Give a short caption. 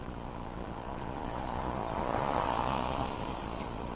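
A vehicle passing by.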